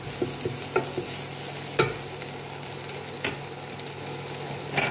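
Chicken, onion and bell pepper sizzling steadily in a wok while being stir-fried with a wooden spatula, which knocks against the pan a few times, most sharply about two seconds in and near the end.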